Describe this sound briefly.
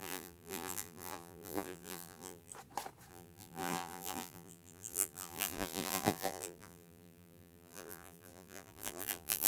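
Keycap-set packaging being opened by hand: rustling, crinkling and tearing with scattered small clicks and taps.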